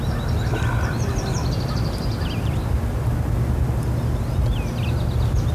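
Steady low rumble on the microphone, with small birds chirping in the background: short high chirps throughout and a fast, evenly pulsed high trill near the end.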